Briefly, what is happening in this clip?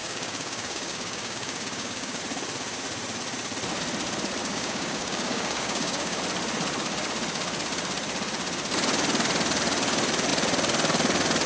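MV-22 Osprey tiltrotors running with rotors turning: a loud, steady rush of rotor and turboshaft engine noise with a thin high whine. The level jumps up or down abruptly a few times.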